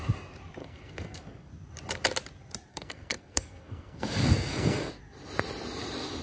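Scattered sharp clicks and knocks of the rifle and scope camera being handled, with a short rush of noise about four and a half seconds in.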